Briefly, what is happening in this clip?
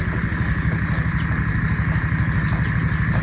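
A low, steady rumble that slowly grows louder, under a steady high buzz.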